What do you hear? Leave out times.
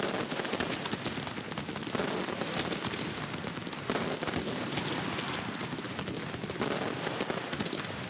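Fireworks crackling and popping in a dense, continuous barrage of rapid small bangs.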